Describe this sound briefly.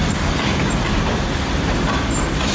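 R68 subway train arriving on elevated steel track. Its running noise builds as it comes in.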